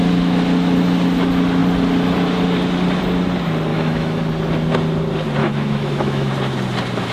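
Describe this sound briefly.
Aluminium jet boat with a Yanmar 240 hp turbo diesel driving a jet unit, running at speed with a steady engine note over rushing water and wind on the microphone.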